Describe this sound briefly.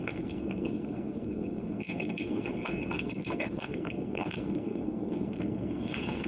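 A three-day-old mini piglet lapping and sucking milk from a plate as it learns to drink from a saucer: soft, irregular wet smacking clicks, over a low steady hum.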